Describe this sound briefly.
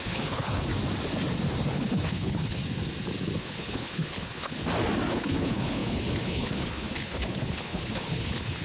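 Heavy rain with thunder.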